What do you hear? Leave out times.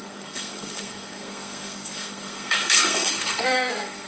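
A quiet room with a low steady hum.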